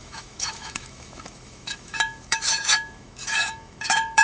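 Metal spatula scraping cooked food out of a cast-iron skillet: a series of short scrapes, with several clinks of metal on the pan that ring briefly in the second half, the loudest near the end.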